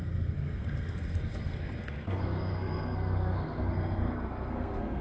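Steady low hum of a boat motor running on the water, over a hiss of wind and water. The background changes abruptly about two seconds in.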